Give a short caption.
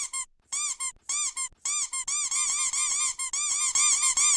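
A squeaky toy squeezed again and again, each squeak rising and falling in pitch.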